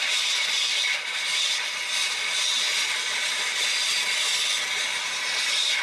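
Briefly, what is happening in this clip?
Oxyacetylene torch flame hissing steadily as it heats a copper heat-exchanger tube for brazing, with scattered brief crackles.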